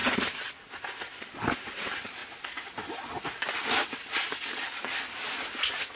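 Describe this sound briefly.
Fabric rustling with many scattered clicks and knocks as someone moves about and handles a sleeping bag and gear.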